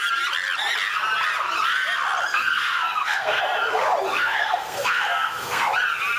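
A troop of chimpanzees screaming during a fight, many high-pitched shrieks overlapping without pause, each rising and falling in pitch.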